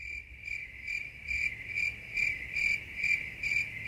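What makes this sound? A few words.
insect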